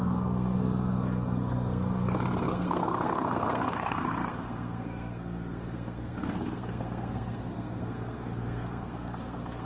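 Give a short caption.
A motor vehicle engine running with a steady low hum, over road and wind noise.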